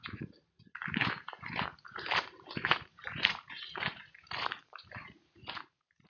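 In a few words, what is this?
footsteps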